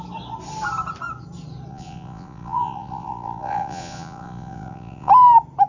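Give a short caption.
Zebra dove (perkutut) cooing.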